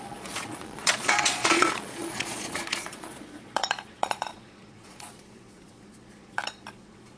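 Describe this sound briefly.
Irregular light clicks and knocks from handling hollow plastic ping pong balls and their plastic blister pack, with the balls going into a carved, hollowed-out pumpkin.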